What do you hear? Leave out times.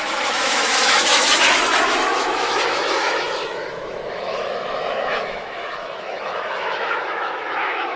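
The turbine of a giant-scale F-104 Starfighter model jet, a JetCat P300, flying past with a jet hiss and a thin high whistle that falls slightly in pitch.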